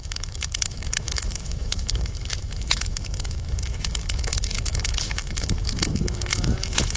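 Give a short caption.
Wood fire crackling in small portable stainless fire stoves.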